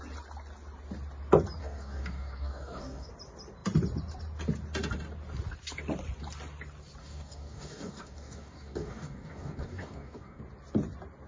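Scattered knocks, taps and clicks from rod, net and gear in a metal drift boat as a trout is played and netted, over a low steady rumble. A sharp knock about a second in is the loudest.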